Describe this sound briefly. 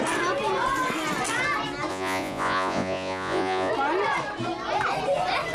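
Classroom chatter: many children talking at once, no single voice standing out.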